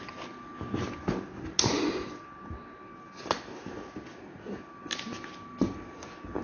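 A dog shaking and tugging a rope toy in its mouth: faint rustling and scuffling, with a few sharp knocks.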